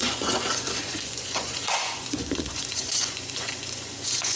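Potato wedges being stirred in a non-stick frying pan: a utensil scraping and clicking against the pan, with one sharp clink about two seconds in, over a faint sizzle. Near the end a salt grinder starts turning with a gritty hiss.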